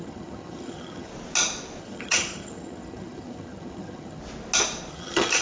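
Several sharp knocks and clinks of hard objects, spaced a second or more apart, some with a brief high ring, and a short burst of clatter near the end.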